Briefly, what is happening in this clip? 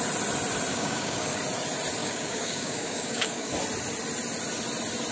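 Metal lathe running steadily, turning a steel shaft held in a steady rest: a continuous machine hum and whirr.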